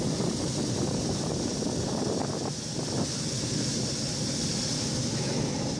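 Hot-air balloon's propane burner firing in one long, steady blast, a loud rushing hiss that cuts off suddenly near the end.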